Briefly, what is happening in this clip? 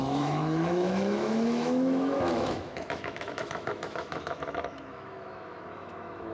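Audi RS6 Avant's twin-turbo V8 accelerating hard, revs climbing through a gear change.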